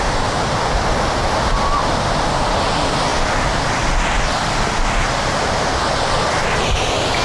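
Steady rushing of water over a waterfall cascade, an even hiss, with low wind buffeting on the microphone and two faint brief whistles.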